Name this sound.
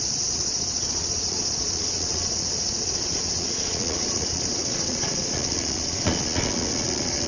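electric train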